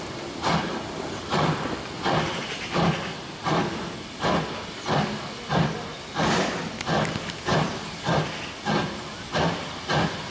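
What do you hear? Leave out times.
Steam locomotive working hard as it pulls away and approaches.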